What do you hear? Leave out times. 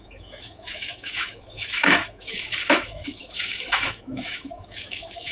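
Hands crumbling gritty sand-cement lumps and squeezing wet sand in a plastic tub of water.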